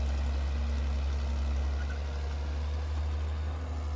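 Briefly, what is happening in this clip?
Heavy diesel engines running steadily, from a crawler bulldozer and a dump truck working earth, with a deep continuous rumble.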